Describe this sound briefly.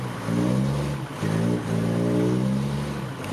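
Six-wheel dump truck's diesel engine running steadily at low revs.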